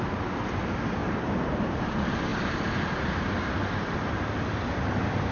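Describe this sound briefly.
Steady road traffic noise, car tyres and engines blending into a continuous hiss and rumble.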